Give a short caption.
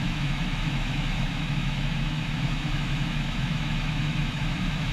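An ultralight trike's pusher engine and propeller running steadily in flight, a constant low drone mixed with the even rush of air past the wing.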